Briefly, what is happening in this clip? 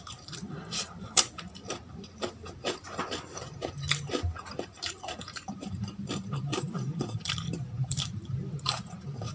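Close-miked eating sounds: fingers squishing and mixing rice with rajma curry on a steel plate, with chewing and small mouth clicks.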